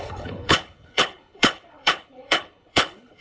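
Hand hammer striking a chainsaw-bar steel knife blade on a steel anvil: eight steady, evenly spaced blows, about two a second, starting about half a second in, each with a short metallic ring.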